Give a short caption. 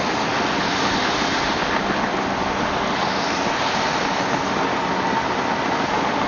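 Shantui crawler bulldozer's diesel engine running under load with its steel tracks clattering as it pushes dirt, a steady din with an occasional clank.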